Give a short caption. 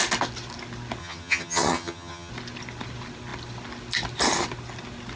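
A person eating instant noodles close to the microphone.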